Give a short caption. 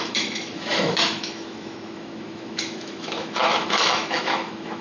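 Metal pizza-cutter wheel rolling through a grilled tortilla quesadilla onto a glass cutting board, in several separate cutting strokes of scraping and clicking metal on glass.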